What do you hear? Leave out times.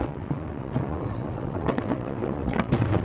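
Aerial firework shells bursting in quick, irregular succession: sharp bangs over a continuous low rumble of booms.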